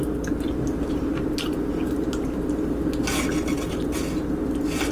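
Biting and chewing chicken wings, with small wet mouth clicks and short crunchy bursts about three seconds in and near the end, over a steady low hum.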